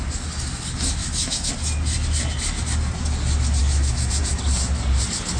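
Cloth rag wiping back and forth over the painted cowling of a Yamaha four-stroke outboard, a quick run of short scrubbing strokes as acetone strips grease and dirt from the paint. A low steady rumble sits underneath.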